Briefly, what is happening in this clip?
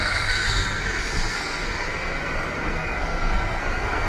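Go-kart engine running at full tilt, its pitch rising and falling again and again as it speeds up and slows for the corners, over a heavy low rumble.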